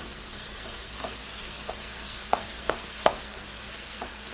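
Ground meat and chopped vegetables frying on high heat in a stainless steel sauté pan, with a faint steady sizzle. A wooden spoon stirring the mixture scrapes and knocks against the pan about seven times, at irregular intervals.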